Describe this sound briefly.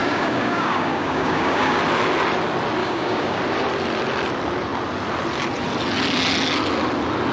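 Dirt-track modified race car engines running around the track, several cars at once, their engine notes rising and falling as they pass.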